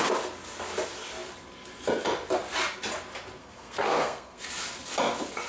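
Unpacking a small cardboard box: a plastic storage container is handled and set down on a tiled counter, giving several sharp clattering knocks, the loudest about three and a half seconds in, with rustling between them.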